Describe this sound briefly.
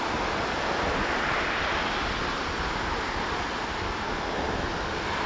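Ocean surf breaking and washing up the beach in a steady wash of noise, with wind buffeting the microphone.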